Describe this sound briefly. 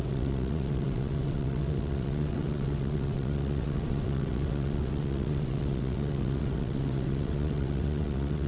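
Helicopter running steadily: engine and rotor noise as a constant loud drone, with a strong low hum and several fainter steady tones above it.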